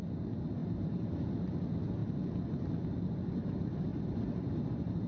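Steady in-cabin noise of a jet airliner in flight: a dense low rumble of engines and airflow, with a faint steady high tone above it.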